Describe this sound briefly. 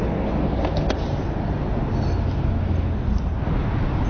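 City street traffic.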